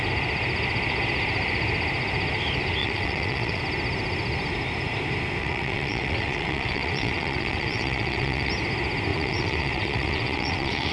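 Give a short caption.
Steady insect chorus: a continuous high buzz with a faster pulsing trill above it, over a low steady rumble, with a few short bird chirps here and there.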